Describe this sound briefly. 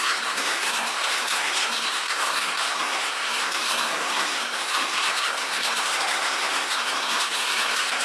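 Steady rain, an even hiss dense with fine droplet taps and the occasional sharper tick.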